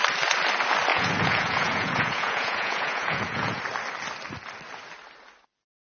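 Audience applauding, fading away and stopping a little over five seconds in.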